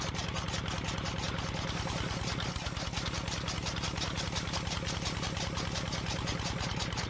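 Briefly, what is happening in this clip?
Small motor of a miniature rice thresher running steadily with a fast, even chatter as it spins the threshing drum.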